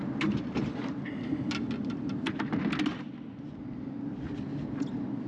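Knocks and rattles of a pickup's tailgate and gear in the truck bed being handled, with a quick cluster of clatters about halfway through, over a steady low hum.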